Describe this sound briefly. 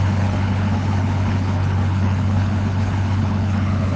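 Bulldozer's diesel engine running steadily, a deep even hum that holds one pitch with no revving.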